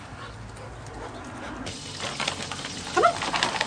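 A plastic pouch crinkling as it is handled, starting about two seconds in. Short high bending calls, like a whine, come about three seconds in.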